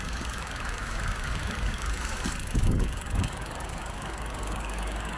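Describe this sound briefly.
Outdoor street ambience with an uneven low rumble of wind on the camera microphone, swelling and gusting several times.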